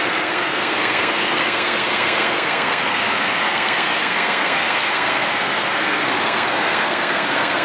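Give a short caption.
Multi-head computerized embroidery machines running, a loud, steady mechanical clatter of many stitching heads.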